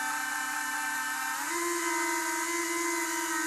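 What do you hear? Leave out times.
The Air Hogs X-wing RC toy's small electric motors and propellers whirring in a motor test.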